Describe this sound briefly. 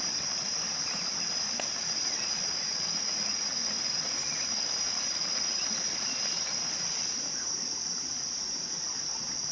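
Insects chirring in a steady high-pitched drone.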